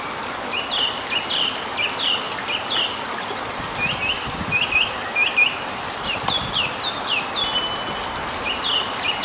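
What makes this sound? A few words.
birds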